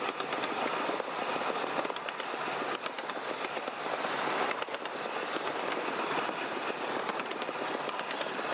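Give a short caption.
A 7½-inch gauge ride-on miniature train running along its track, heard from aboard the passenger cars: the steady running noise of the train's wheels on the rails.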